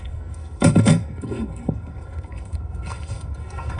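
A stainless-steel dog bowl of kibble set down into a wire bowl stand, with two loud metal clanks about a second in. After it, a standard dachshund starts eating, with small clicks and crunches of kibble against the bowl.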